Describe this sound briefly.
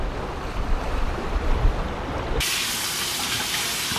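Wind buffeting the microphone over surf on a rock jetty.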